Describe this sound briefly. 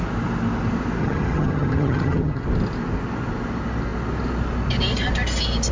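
Road noise inside a moving car's cabin: a steady low rumble of engine and tyres.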